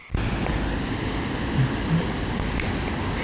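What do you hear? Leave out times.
Steady rush of floodwater on a swollen creek.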